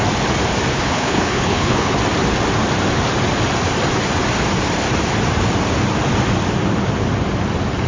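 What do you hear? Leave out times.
Steady rush of rough surf and wind with the drone of outrigger fishing boats' engines.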